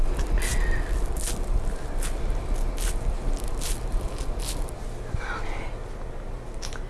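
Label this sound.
cotton pad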